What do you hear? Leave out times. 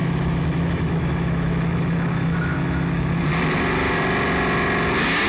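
Supercharged V8 of a Ford Shelby GT500 drag car running steadily.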